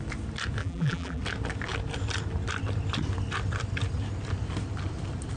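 Toddler sucking water through the straw of a plastic sippy cup, a faint run of small clicking sips.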